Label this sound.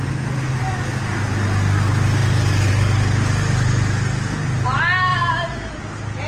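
motorbike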